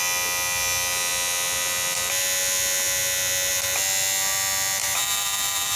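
Dr. Pen microneedling pen's motor buzzing steadily. Its pitch changes in steps three times, each just after a small click of the button, as it is switched through its speed settings.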